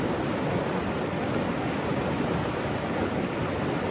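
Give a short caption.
Rocky mountain stream rushing and splashing over boulders in small cascades: a steady, unbroken rush of water.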